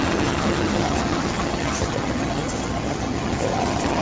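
Loaded freight train of tank cars and boxcars passing close by: a steady, loud rumble of steel wheels on rail.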